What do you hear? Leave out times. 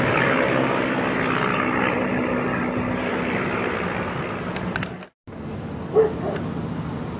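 Piston engines of a formation of vintage biplanes flying past, a steady drone of several engines whose pitch drifts as they pass.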